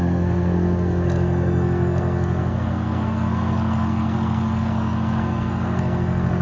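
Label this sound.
sink pump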